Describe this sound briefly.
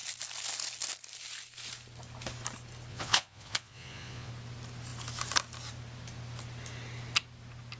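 Clear plastic shrink-wrap being torn and peeled off a Blu-ray case.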